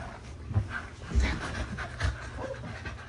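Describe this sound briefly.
Chimpanzee panting in short, irregular breaths, fairly quiet.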